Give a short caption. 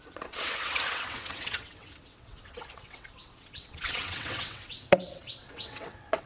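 Plastic bags rustling and produce being handled, with knocks and clatter as limes and other ingredients are set into a steel bowl and a plastic basket on a table.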